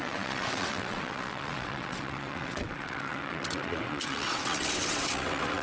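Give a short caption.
A car driving.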